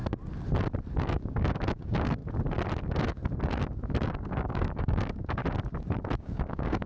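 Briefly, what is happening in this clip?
Heavy wind buffeting the microphone of a camera on a galloping racehorse, with the horse's hoofbeats and gear jolts going by quickly under it.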